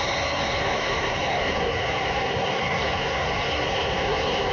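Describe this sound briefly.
Handheld hair dryer switched on and running steadily, blowing on the hairline to dry freshly applied lace glue.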